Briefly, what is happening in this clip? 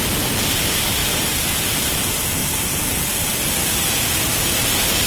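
Loud, steady static hiss on the audio of an analog FPV video feed from a small RC plane, with faint drifting tones underneath.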